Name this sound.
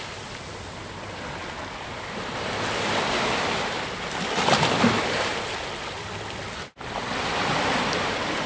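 ocean waves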